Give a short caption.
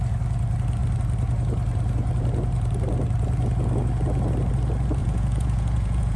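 Motorcycle engines running at low speed, a loud steady low drone.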